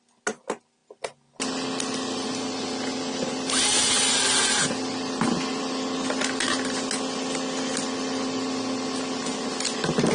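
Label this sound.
cordless drill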